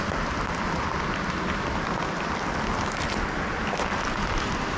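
Steady outdoor ambience: an even rushing hiss with scattered sharp clicks and ticks.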